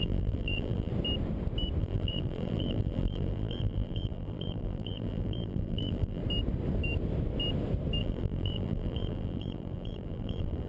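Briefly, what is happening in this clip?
Rushing airflow on the microphone in paraglider flight.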